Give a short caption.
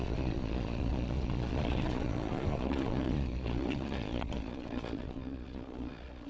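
Giant Trance full-suspension mountain bike descending a dirt trail at speed: a steady rush of knobby tyres rolling over dirt and wind on the action camera's microphone, with a few sharp knocks from the bike over bumps.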